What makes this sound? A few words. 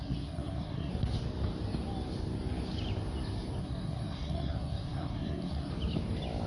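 football kick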